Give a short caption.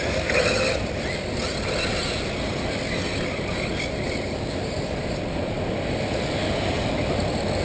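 Electric 1/8-scale RC off-road buggies running on the track, a steady whir of motors and tyres.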